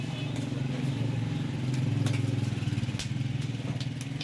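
A small engine idling steadily in a low, pulsing hum, with a few sharp metal clinks over it.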